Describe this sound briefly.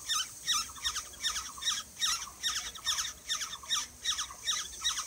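Black-hooded oriole nestlings begging at the nest.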